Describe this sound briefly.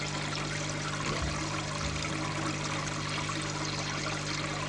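Water splashing and trickling steadily into an aquaponics fish tank, over a steady low hum.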